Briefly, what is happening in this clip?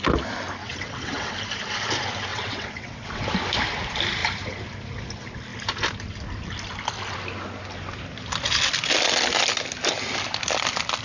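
Sea water sloshing among concrete tetrapods, with a low steady hum underneath.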